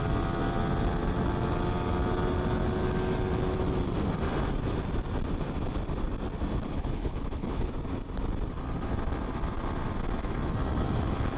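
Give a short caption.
Yamaha R15 V3's 155 cc single-cylinder engine at full throttle on a top-speed run.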